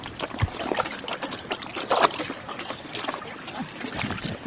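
Basset hounds wading through a shallow stream: irregular splashing and sloshing of water around their legs over the trickle of the flowing stream, with one louder splash about two seconds in.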